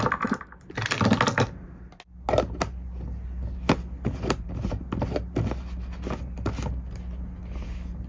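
Round ice cubes dropped into a container, a quick run of clattering clinks for about two seconds, then separate clinks one at a time.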